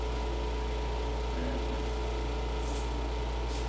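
Window air conditioner running with a steady hum and a couple of steady tones, with two brief scratchy sounds near the end.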